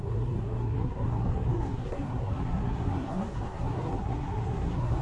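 Motorcycle engine running steadily under way, with wind noise on the microphone. The sound cuts off abruptly at the end.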